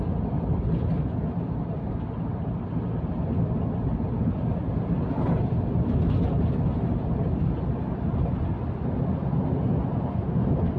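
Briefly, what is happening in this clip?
Steady road and engine noise inside a moving car's cabin.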